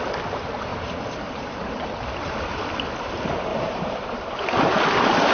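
Small waves washing in over a pebble beach and draining back through the stones, the surf swelling louder about four seconds in.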